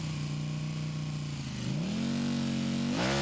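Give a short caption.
KTM 1290 Super Duke R's V-twin with an Akrapovič exhaust, revved at a standstill.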